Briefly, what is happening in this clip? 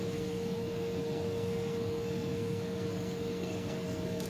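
Cabin noise inside an Embraer E-175 taxiing on the ground: the steady hum of its GE CF34 turbofan engines at idle, with cabin air conditioning, holding a low drone and a couple of steady tones.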